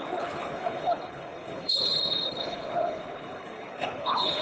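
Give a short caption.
Wrestling arena ambience: indistinct voices of coaches and onlookers echoing in a large hall, with short high-pitched whistle blasts several times and scattered knocks and thuds.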